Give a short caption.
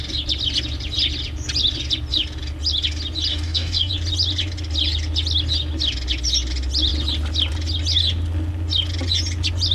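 Small songbirds chirping continually, many short high notes in quick succession, over a steady low rumble.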